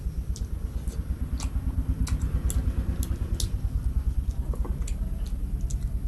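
Eating sounds: scattered short wet clicks and smacks of chewing and of fingers working rice on a plate, over a steady low hum that pulses rapidly several times a second.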